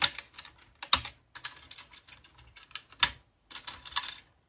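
Irregular small clicks and taps of hard plastic: a screwdriver and fingers working at the plastic housing and clips of a modem being taken apart.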